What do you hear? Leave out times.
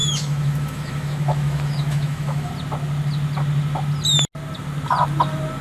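A hen clucking, with her chick's high sliding peeps, over a steady low hum.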